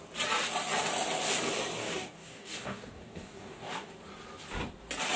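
Rubbing and scraping from hand work on the mineral wool ceiling insulation: a continuous scrape lasting about two seconds, then a few short scuffs.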